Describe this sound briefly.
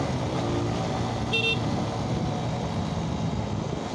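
Motorcycle engine running while riding, with road noise, its pitch drifting slowly with speed.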